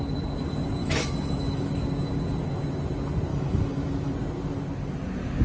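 Electric multiple-unit train alongside the platform: a steady low hum from its traction and on-board equipment, with a faint high whine and a single click about a second in.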